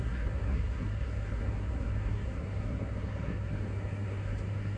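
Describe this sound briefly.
Dodge Charger Hellcat's supercharged 6.2-litre HEMI V8, fitted with an aftermarket exhaust and cold air intake, idling with a steady low rumble.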